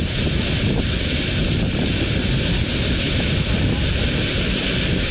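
Model gas-turbine engine (Jakadofsky) of a giant-scale R/C Lama helicopter running: a loud, steady rush of exhaust with a high turbine whistle that climbs slowly in pitch as the turbine spools up.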